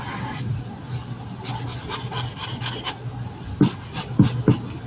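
Felt-tip marker scratching on paper in rapid back-and-forth colouring strokes. Four sharp knocks come in quick succession near the end and are the loudest sounds.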